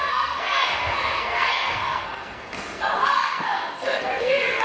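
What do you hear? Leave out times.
A cheerleading squad shouting a cheer together.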